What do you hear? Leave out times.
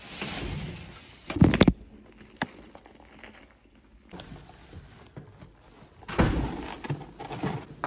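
Handling noise as bags are picked up and carried out of a room.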